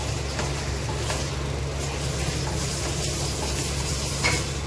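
Spice masala sizzling in a kadai while it is stirred, with a few light clicks of the spoon against the pan. A steady low hum runs underneath.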